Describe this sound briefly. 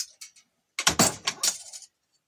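One-stroke gas check die in a reloading press, punching .30-calibre gas checks from a flashing strip one stroke at a time.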